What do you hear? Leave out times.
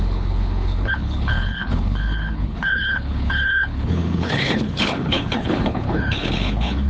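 Heavy wheel loader's diesel engine running.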